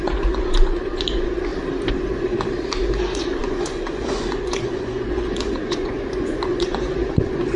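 Scattered light clicks and taps of a baby monkey's hands handling things on a tabletop, over a steady low hum, with one sharp knock about three-quarters of the way through.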